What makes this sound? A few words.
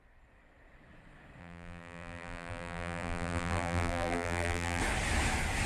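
train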